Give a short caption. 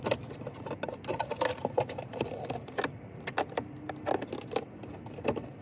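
Metal seat belt hardware jangling and clinking, with clicks, knocks and scrapes from the plastic pillar trim being handled and fitted.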